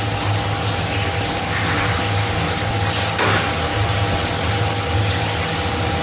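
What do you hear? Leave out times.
Aquarium water circulation: a steady trickle and drip of water over a constant low electrical hum, with a couple of short clicks.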